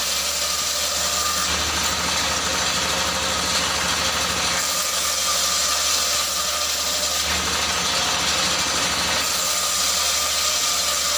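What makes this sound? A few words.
circular saw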